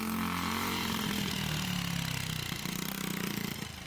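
Yamaha TT-R90 dirt bike's small single-cylinder four-stroke engine running at low throttle while the bike is ridden, its pitch wavering slightly. The level dips briefly near the end as the bike moves away.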